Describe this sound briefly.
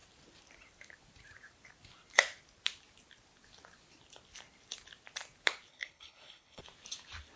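A cat chewing and licking a treat off a stick, faint scattered wet clicks.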